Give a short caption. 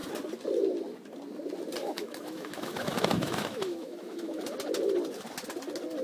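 Many domestic pigeons cooing together, their overlapping coos going on without a break. A few sharp clicks.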